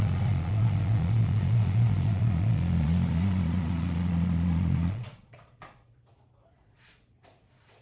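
Suzuki GSX-R600 sportbike's inline-four engine with a full-system aftermarket exhaust, running loud and steady without revving, then cutting off suddenly about four and a half seconds in. Faint knocks and rustling follow.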